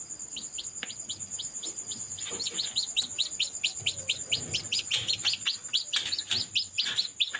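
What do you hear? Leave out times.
Newly hatched chicken chick peeping.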